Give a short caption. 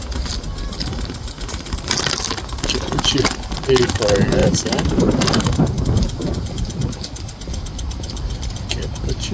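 Phone in a loose bicycle handlebar mount rattling and knocking over bumps while riding, over a constant low rumble. Sharp knocks come now and then.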